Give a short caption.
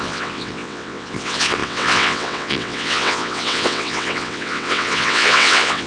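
Water sloshing and splashing in a collapsible bucket as hands work in it. It comes in several swells with small clicks.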